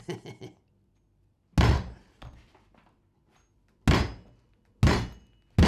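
Tomahawk blade striking the hard cement-and-bandage shell cast around a watermelon: four sharp thunks, the last three coming closer together.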